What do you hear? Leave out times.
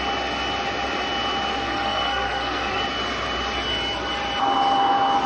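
Vacuum cleaner running with a steady high motor whine, its crevice nozzle sucking crumbs off car floor carpet.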